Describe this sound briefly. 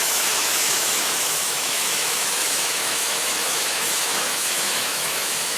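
Steam hissing steadily from the standing West Country class Pacific steam locomotive 34046 Braunton.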